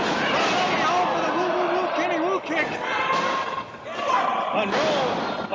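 Slams and thuds of wrestlers' bodies hitting the ring, under men's voices talking.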